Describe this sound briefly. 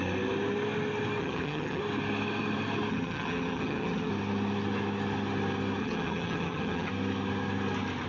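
Caterpillar D6R XL bulldozer's diesel engine running hard as the machine pushes through brush and debris.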